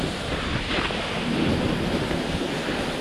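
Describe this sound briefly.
Wind rushing over an action camera's microphone while riding fast down a snow slope, with the continuous scrape and hiss of edges carving across packed snow.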